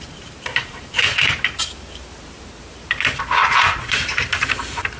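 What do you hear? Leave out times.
Hollow plastic model lumber-load shell clicking and knocking against a plastic HO scale centerbeam flatcar as it is handled and fitted into the car, in four short spells of clicks and taps.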